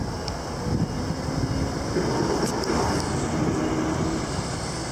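Wind rumbling on the microphone outdoors, with a faint steady hum from a distant engine underneath and a couple of small ticks about halfway through.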